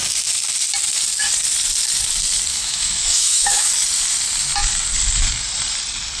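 Food sizzling in a hot cast-iron skillet, a steady hiss, with a few short clicks of metal tongs against the pan as a potato cake is lifted out.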